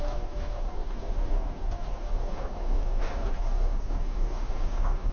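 Steady low rumble of the ferry Sunflower Kirishima's engines, with a fountain soda dispenser pouring a drink into a paper cup and a few light clicks.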